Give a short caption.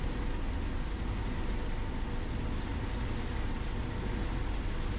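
Combine harvester running steadily under load while harvesting corn, heard from inside the cab: a constant machine drone with a steady hum.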